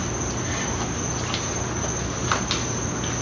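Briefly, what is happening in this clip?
Biscuit dough being kneaded by hand on a cutting board.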